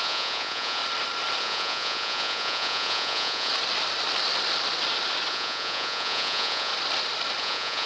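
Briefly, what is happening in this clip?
Yamaha XJ6S inline-four engine running at road speed under heavy wind rush on the bike-mounted camera, with a steady engine whine.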